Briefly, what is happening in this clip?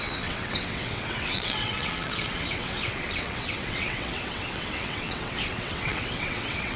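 Forest ambience.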